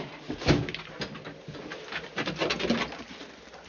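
A back door swinging open and a dog and a person going out onto a wooden porch: irregular footfalls, knocks and clothing rustle, with one sharp knock near the start.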